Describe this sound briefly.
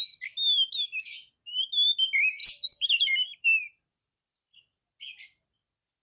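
Oriental magpie-robin singing.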